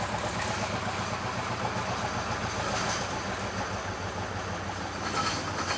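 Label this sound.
steam locomotive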